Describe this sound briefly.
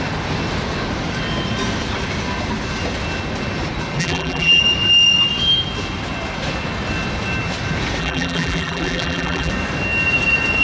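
Freight train of loaded tank cars rolling past with a steady rumble of steel wheels on the rails.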